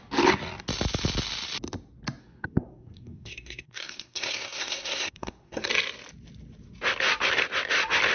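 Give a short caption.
A quick run of short food-prep handling sounds, one after another with brief gaps. Candies scrape and clatter on a metal sheet pan, thick sauce squirts from a squeeze bottle, and there are a few clicks and knocks of tray handling.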